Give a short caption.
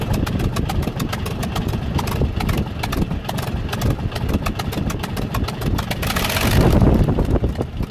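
Polikarpov Po-2's five-cylinder Shvetsov M-11 radial engine idling with a fast, even beat, heard from the open cockpit.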